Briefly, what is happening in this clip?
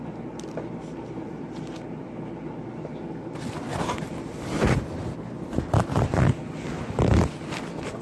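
Steady hum of a fish tank, with eating and plate-handling noises over it.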